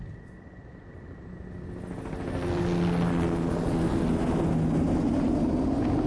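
A vehicle approaching: its engine fades in and grows louder over the first three seconds or so, then runs steadily.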